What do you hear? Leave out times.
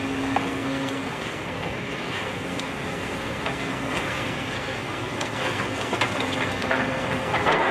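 Case excavator's diesel engine running, with a hydraulic whine that swells now and then as it works.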